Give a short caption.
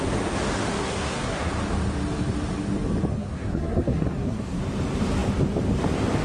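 River water washing in small waves over the edge of a flooded cobbled quay.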